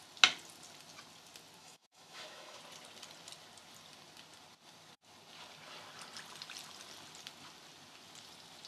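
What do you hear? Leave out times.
Small spoonfuls of besan (gram-flour) pakora batter frying in hot ghee in a frying pan: a steady sizzle and crackle.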